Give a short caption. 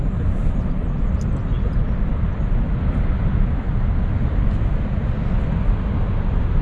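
Steady low roar of heavy big-wave surf breaking along the beach, mixed with wind rushing over the microphone.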